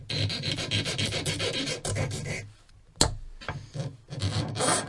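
Flat hand file rasping in quick back-and-forth strokes on a piece of steel paperclip wire clamped in a bench vise, smoothing off its sharp cut ends. The filing pauses about two and a half seconds in, with a single sharp knock, then starts again.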